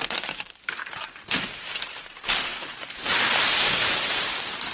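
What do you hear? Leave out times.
Dry leaves, twigs and dead fern fronds crackling and crunching as undergrowth is trampled, torn out and broken during brush clearing.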